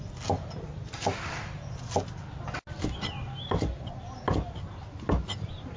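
A rectangular cleaver chopping through chives onto a thick round wooden chopping board: about seven sharp chops, roughly one a second.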